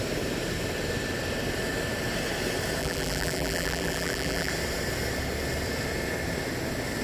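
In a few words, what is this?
helicopter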